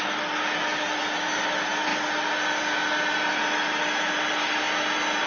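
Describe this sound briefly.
Electric heat gun running steadily and faintly, a fan whir with a low hum, blown over freshly poured epoxy resin varnish to warm it so it thins, levels out and its bubbles burst.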